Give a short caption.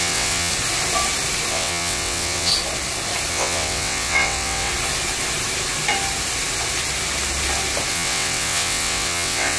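Noodles and vegetables sizzling in a hot pot as they are stir-fried, with a spatula scraping and knocking against the pot now and then.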